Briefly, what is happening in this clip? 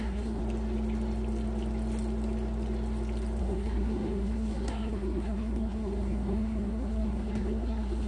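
Pork belly frying in a wok of hot oil, with scattered crackles and pops over a steady droning hum.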